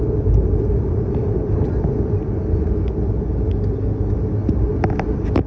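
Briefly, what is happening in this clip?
Cabin noise of an ATR 72 turboprop's engines and propellers during landing: a steady loud rumble.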